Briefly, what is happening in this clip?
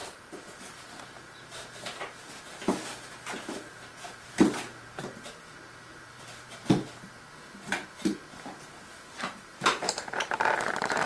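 Siamese kitten pawing and clawing at a cat scratcher: scattered knocks and taps at irregular intervals.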